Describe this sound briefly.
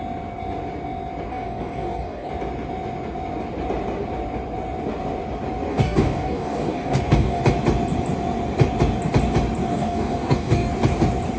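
Sotetsu electric commuter train running into the station over points and rail joints.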